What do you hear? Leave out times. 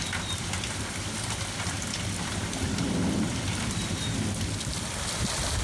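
Heavy rain pouring steadily in a severe storm, with strong wind, and close drops ticking and spattering now and then.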